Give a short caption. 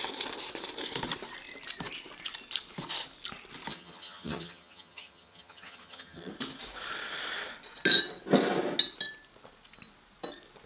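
Slurping and chewing of instant noodles.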